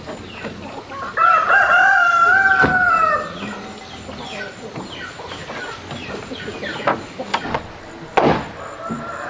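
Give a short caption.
A rooster crowing again and again.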